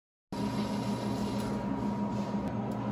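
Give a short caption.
Silence.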